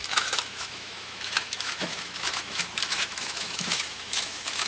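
Aluminium foil crinkling in short, irregular crackles as it is handled and peeled back from a baking tray.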